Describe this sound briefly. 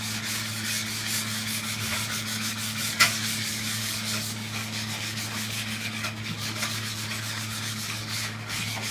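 Plaster being sanded by hand in irregular scratchy strokes, over the steady low hum of a KDK 15WHC window exhaust fan running.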